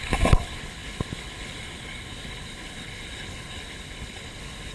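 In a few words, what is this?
handling noise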